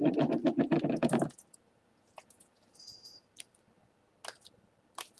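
Blue glitter slime being squeezed and stretched in the hands: a quick run of wet clicks and pops for about a second and a half, then a few scattered clicks.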